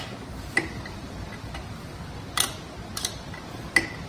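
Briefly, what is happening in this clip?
Sharp metal clicks and taps of a wrench working the chain adjuster bolt on a dirt bike's swingarm as the bolt is turned to tighten the drive chain.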